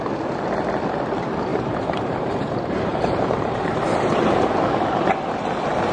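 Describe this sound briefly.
Steady city-street noise: a loud, even rush of traffic and outdoor air, with a few faint knocks.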